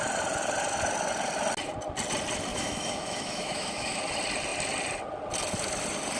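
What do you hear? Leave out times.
Lathe chisel cutting into a spinning wooden blank on a wood lathe: a continuous scraping, rasping noise of the tool shaving the wood.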